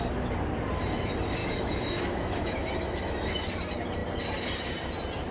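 Alishan Forest Railway train moving, its wheels squealing in high steady tones from about half a second in until near the end, over a steady low rumble.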